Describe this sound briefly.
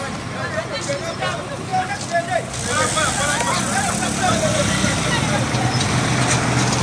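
Motorcycle engines passing along the road.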